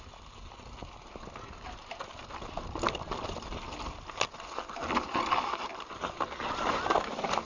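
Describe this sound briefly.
Mountain bike descending rough dirt singletrack, its frame, chain and fork rattling and clattering over bumps with repeated sharp knocks, and surges of wind rumble on the microphone.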